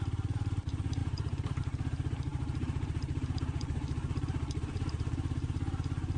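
Motorcycle engine running at a steady, unchanging pitch, heard close up with a fast, even firing pulse.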